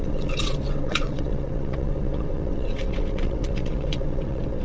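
Steady low hum inside a car's cabin, with scattered sharp crinkles and crunches as popcorn is taken from a plastic snack bag and eaten.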